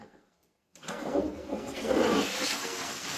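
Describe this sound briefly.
A Dudley Tri-shell high-level cistern flushing into an Armitage Shanks Magnia pan.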